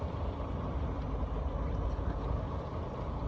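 Steady low rumble aboard a small fishing boat at sea, with wind buffeting the microphone.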